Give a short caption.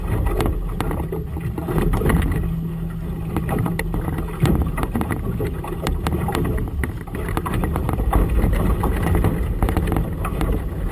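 Outboard motor running with a steady low hum, under a constant rumble of water slapping the boat's hull in a choppy harbor.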